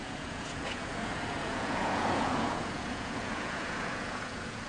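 Passing road traffic: a steady hum of traffic with one vehicle going by, swelling to its loudest about two seconds in and then fading.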